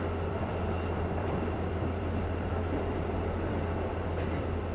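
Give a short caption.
KiHa 11 diesel railcar under way, heard from inside the passenger cabin: a steady low engine drone with wheel-on-rail running noise.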